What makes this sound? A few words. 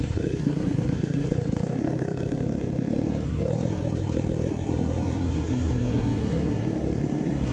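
motorcycle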